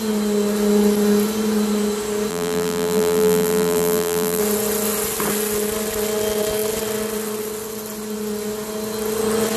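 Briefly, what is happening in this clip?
Bissell PowerForce upright vacuum cleaner running on medium-pile carpet.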